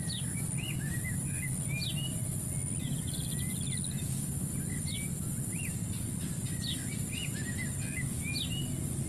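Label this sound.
bird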